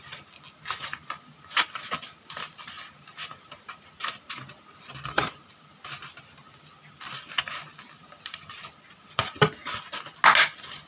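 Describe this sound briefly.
Thin wooden craft pieces being worked free and trimmed by hand from a pre-cut wooden sheet: scattered, irregular sharp clicks and snaps.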